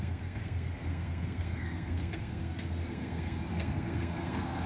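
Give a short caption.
SRT diesel railcar set passing slowly at close range: its diesel engines running with a steady low hum, with a few sharp clicks from the wheels over rail joints and points.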